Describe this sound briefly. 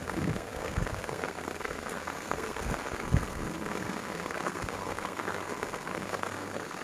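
Steady rain falling.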